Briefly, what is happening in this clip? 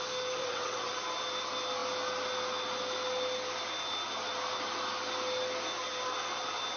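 Beaumark TinyTurbo V600 (BM222) handheld vacuum cleaner running steadily as its brush sweeps spilled detergent powder off a hard tiled floor. Its small motor gives a constant whine over the rush of air.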